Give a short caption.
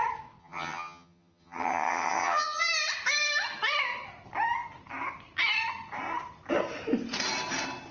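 A dog whining and yipping: a string of short calls that bend up and down in pitch, one of them wavering.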